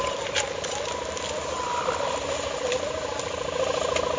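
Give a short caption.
Sendaren, the bowed hummer strung on a large tanggalan kite, droning steadily in the wind with a hum likened to a Dompeng diesel engine; its pitch wavers slightly as the wind changes.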